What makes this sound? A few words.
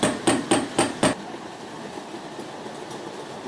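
knocking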